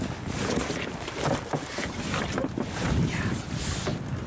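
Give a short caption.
Sea kayak being paddled through shallow water.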